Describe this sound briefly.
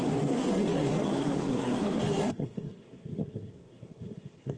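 Small mountain stream cascading over rocks, a loud steady rush of water whose tone changes abruptly several times as the shots change.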